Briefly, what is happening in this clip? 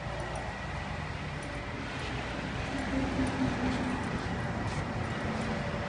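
Suzuki Swift's engine running through an aftermarket titanium exhaust.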